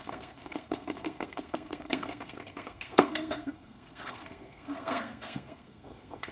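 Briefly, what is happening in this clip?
A stick stirring melted sugar in a small metal ladle, making quick, dense clicking and scraping against the metal.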